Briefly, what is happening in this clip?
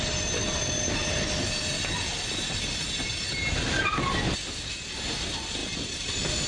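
Freight cars rolling past on steel wheels: thin, high wheel squeal over a steady rumble, with clacking as the wheels cross the rail joints and diamond crossing.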